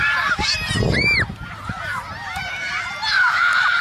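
Children shrieking and yelling over one another while playing dodgeball: high-pitched cries that rise and fall, the loudest about a second in, with a laugh.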